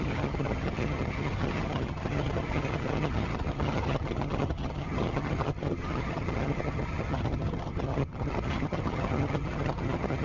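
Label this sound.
wind noise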